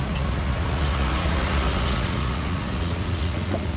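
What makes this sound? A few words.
vehicle engine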